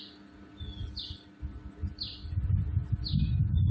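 A bird repeating a short, falling chirp about once a second. A low, irregular rumble grows under it in the second half.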